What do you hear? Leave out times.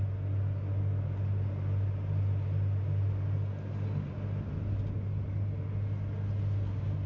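Slipform concrete paver running steadily: a constant deep machine hum.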